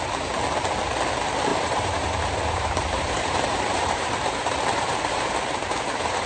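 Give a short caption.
Steady road and tyre noise of a car driving on a rain-wet road, heard from inside the cabin, with a low rumble underneath.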